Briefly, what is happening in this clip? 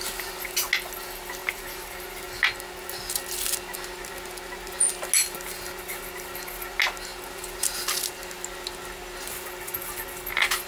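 Glass mixing bowls knocking and clinking against a granite countertop as chicken wings are dipped in egg wash and tossed in crushed chip coating.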